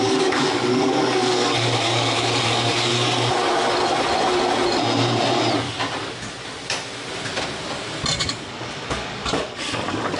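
A motor-driven machine runs steadily with a hum, then cuts off suddenly about five and a half seconds in. After that come scattered knocks and clatter.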